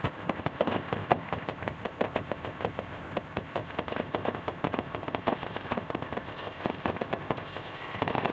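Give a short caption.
Fireworks display: many sharp bangs and crackles from bursting aerial shells in quick, irregular succession.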